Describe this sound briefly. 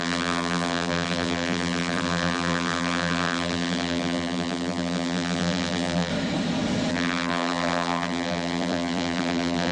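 Propeller engines of a DC-3-type twin-engine transport aircraft running loud and steady at high power through its takeoff and climb-out.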